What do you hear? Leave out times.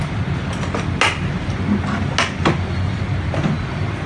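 Black plastic drill carrying case being handled and shut: a few sharp clicks and knocks.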